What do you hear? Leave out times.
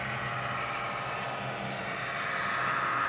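HO scale model BNSF diesel locomotives hauling a long freight train past on the layout track.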